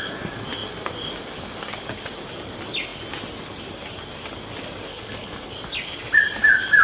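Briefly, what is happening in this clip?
Forest ambience.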